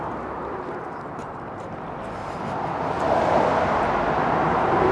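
Road traffic noise: the rushing of a passing vehicle swells up about halfway through and stays loud, with a few faint clicks.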